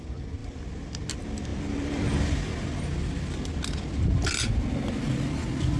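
Steel tweezers clicking and scraping against a smartphone's frame and internal parts, with a low rumble underneath. One louder scrape comes about four seconds in.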